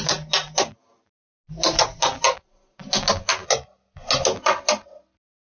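Slabs of small magnetic metal balls snapping together with sharp metallic clicks, in four quick runs of about four clicks each, roughly a second apart.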